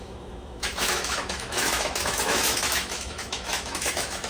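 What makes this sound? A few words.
plastic bag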